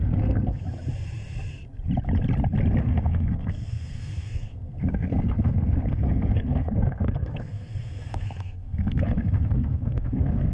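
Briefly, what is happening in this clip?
Diver breathing through a scuba regulator underwater.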